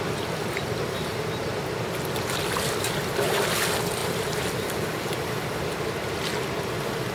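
Splashing in shallow river water as a large wels catfish is grabbed by hand and landed, with a burst of splashing about three and a half seconds in over a steady rush of water and wind.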